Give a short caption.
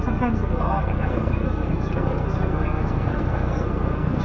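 Steady road and engine noise of a car driving at highway speed, with a voice talking faintly over it.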